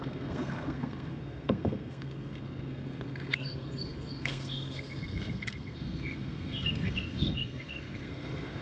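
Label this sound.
fishing reel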